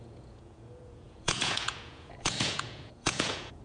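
Three .22 LR shots from a Beretta 21A Bobcat pistol, the first about one and a half seconds in and the next two under a second apart, each sharp crack trailing off in a short echo.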